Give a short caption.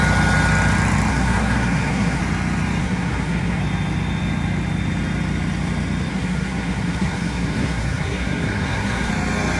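Altoz TSX561 stand-on tracked mower running steadily with its cutting deck engaged, mowing thick wet grass.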